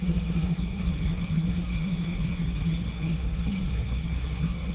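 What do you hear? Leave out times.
Light training aircraft's engine and propeller droning steadily in level flight, heard inside the cockpit.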